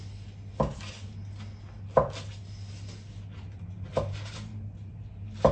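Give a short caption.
Chef's knife cutting down through a rolled log of puff pastry for palmeritas, knocking on the surface beneath the baking paper.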